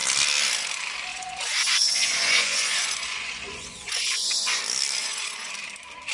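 A hand tool scraping or rasping in repeated strokes, about one a second, as work is done at the foot of a PVC electrical conduit.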